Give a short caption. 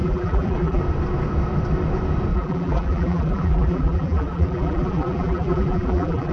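Cockpit noise of an Airbus A320-232 rolling on the ground at low thrust: its IAE V2500 engines and the cockpit air systems make an even rumble with a steady whine. There are a few faint clicks.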